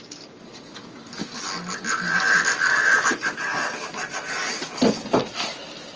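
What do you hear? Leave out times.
Clamps and wood being worked as a plank is fastened to a wooden boat hull: stretches of rasping and scraping that come and go several times, with a few sharp knocks and clinks of metal and wood.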